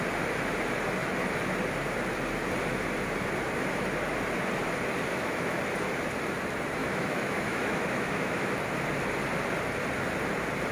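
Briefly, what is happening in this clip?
Heavy downpour: dense, steady rain falling on the road, grass and puddles.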